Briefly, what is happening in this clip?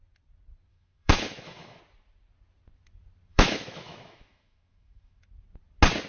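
Smith & Wesson M&P 5.7 pistol firing 5.7x28mm rounds one at a time.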